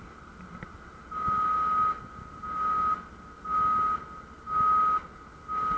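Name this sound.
backup beeper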